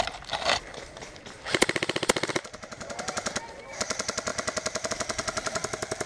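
Electric airsoft rifle firing on full auto in rapid bursts: a short loud burst about one and a half seconds in, then a longer burst of over two seconds with a steady motor whine under the shots.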